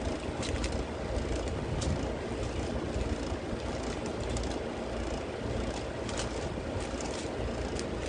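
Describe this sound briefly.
Small plastic bags of diamond-painting drills being picked up and laid down on a cloth-covered table: plastic crinkling and the loose resin drills rattling in their bags in many short clicks. A steady low rumble runs underneath.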